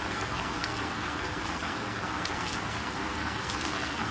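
Butter chicken curry boiling hard in an open pan over a high flame: steady bubbling with small scattered pops.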